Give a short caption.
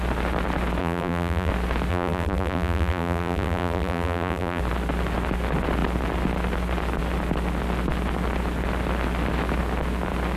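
Worn old film soundtrack noise: a steady low hum under a hiss, with frequent crackles and pops throughout.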